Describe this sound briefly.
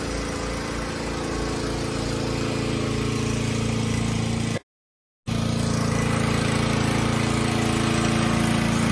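Mahindra mHawk 140 four-cylinder diesel engine idling steadily, bonnet open, while hooked up for an engine decarbonisation treatment.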